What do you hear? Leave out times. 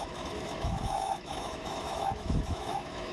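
Wood lathe running steadily while a hand-held chisel cuts a thin spindle, the cutting and scraping of the tool on the spinning wood coming and going in short, irregular spells.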